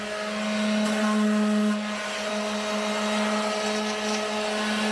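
Electric random orbital sander running steadily, pressed against the side of a plastic bucket of wet concrete to vibrate it and settle the mix.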